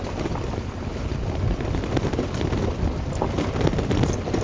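Kawasaki Versys-X 300's parallel-twin engine running steadily while the bike rides over a rocky trail, with scattered clicks of stones under the street tyres. Wind noise on the microphone.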